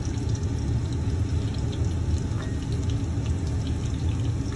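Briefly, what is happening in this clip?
Shami kabab patties shallow-frying in hot oil in a cast-iron skillet: a steady sizzle with constant small crackles and pops.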